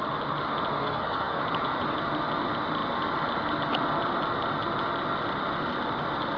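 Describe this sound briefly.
Polyethylene foam sheet extrusion line running: a steady mechanical drone with a faint steady hum.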